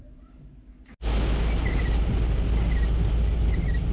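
About a second of quiet room, then a sudden switch to heavy rain on a moving car's windscreen and body with tyre and road noise, heard from inside the cabin: loud and steady, with a deep rumble.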